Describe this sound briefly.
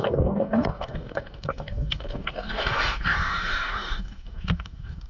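Water sloshing around a camera housing as it comes up from under the water at a boat's waterline.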